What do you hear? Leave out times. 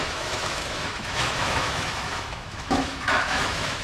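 Soil pouring from a plastic bag into a raised bed: a steady rushing patter.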